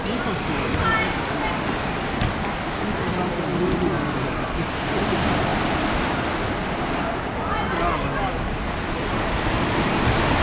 Camogli Genua, Italien - Feierabendsiesta
Feierabendstimmung an der Küste von Camogli. Das Glockenspiel der Kirche um 17.30 Uhr läutet den Abend ein. Meeresrauschen lädt zum Träumen ein.